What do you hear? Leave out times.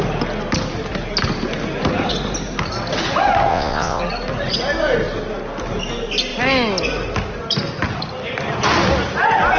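Basketballs bouncing on a hardwood gym floor during a pickup game, in a reverberant hall, with players' voices calling out over the play.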